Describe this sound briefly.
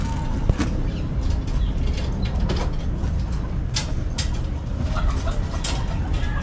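Chickens clucking.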